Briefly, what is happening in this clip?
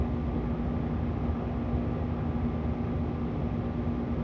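Steady background hum and hiss with a constant low tone, unchanging throughout: room or recording noise with no speech.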